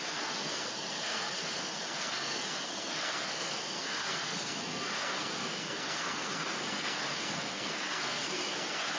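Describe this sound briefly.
Revotec 1040S automatic die-cutting press running.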